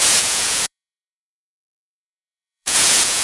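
Two bursts of loud static hiss, each about a second long and about three seconds apart, switching on and off abruptly against dead silence.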